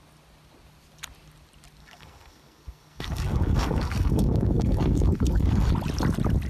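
Kayak on open water: at first only faint lapping water, then from about three seconds in, loud wind buffeting the microphone, mixed with water splashing against the kayak's bow.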